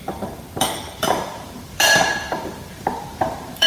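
A utensil clinking against a glass mixing bowl as baby carrots are stirred in oil and seasoning: a handful of irregular clinks, the loudest a little past one and a half seconds in.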